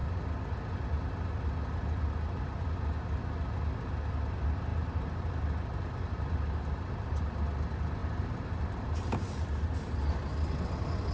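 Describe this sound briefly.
Hino Profia heavy truck's diesel engine idling steadily, heard inside the cab while the truck is stopped.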